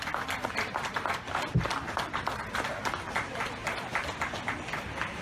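Scattered clapping from a small group of spectators, separate claps a few per second at an uneven pace, with a single low thump about two seconds in.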